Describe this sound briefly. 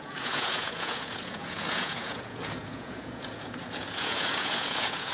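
Thin plastic takeaway bag crinkling and rustling as it is squeezed and handled, in several irregular bursts.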